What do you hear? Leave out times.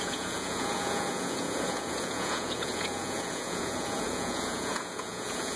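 Bag palletizing line running with a steady rushing machine noise.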